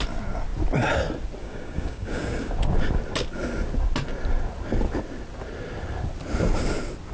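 A person breathing hard, a few heavy breaths spaced a second or more apart, winded from a steep climb. Scattered sharp clicks run between the breaths.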